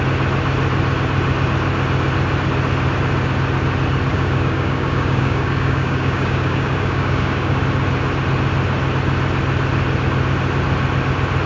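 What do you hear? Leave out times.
A machine running steadily with an unchanging low drone and hum.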